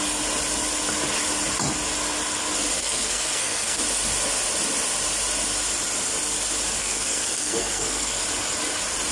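Onion-and-spice tadka sizzling steadily in hot oil in a pan, with one sharp tap about one and a half seconds in.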